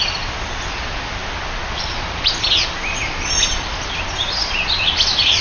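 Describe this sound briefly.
Outdoor field ambience.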